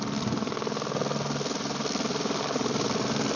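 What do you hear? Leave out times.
Firefighting helicopter carrying a slung water bucket flying in toward the listener.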